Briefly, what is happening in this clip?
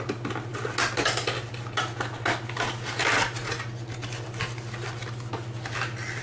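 An Elite Extra Edition baseball card box being opened and its foil packs handled: scattered clicks, rustles and crinkles of cardboard and foil wrappers over a steady low hum.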